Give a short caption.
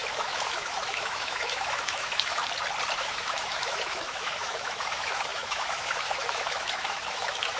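Mountain stream running over rocks: a steady rush of water with fine splashing, mostly high and bright with little low rumble.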